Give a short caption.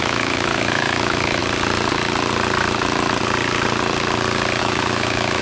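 Echo1 PMG-5 battery-powered airsoft minigun firing in one long continuous burst, its motor spinning the rotating barrel cluster with a steady whir.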